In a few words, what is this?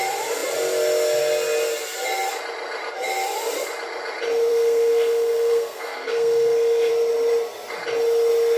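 RC toy motor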